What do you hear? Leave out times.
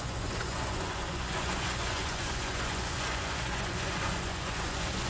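Dodge Power Wagon's 360 cubic-inch V8 running on wood gas from an onboard gasifier, heard from inside the cab while driving, with road noise.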